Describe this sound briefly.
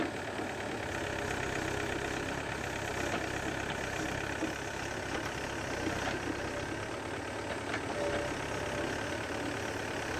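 Yanmar B7 mini excavator's diesel engine running steadily while the machine digs soil and roots with its bucket, with a few brief knocks.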